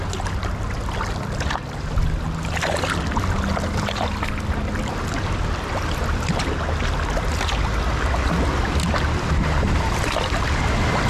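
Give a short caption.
Kayak paddling on a river: paddle strokes splashing irregularly over steady water noise, with wind rumbling on the microphone.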